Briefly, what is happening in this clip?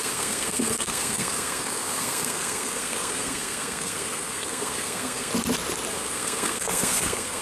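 Shallow woodland stream trickling steadily, with a few short clicks.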